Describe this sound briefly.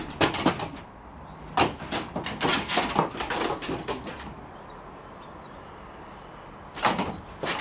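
A whippet and a kelpie cross playing rough on wooden decking: a dense, irregular clatter of claws and paws scrabbling and knocking on the boards.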